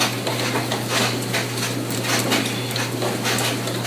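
Brother computerized sewing machine stitching slowly along a seam, with a soft tick for each stitch, two or three a second and not quite even.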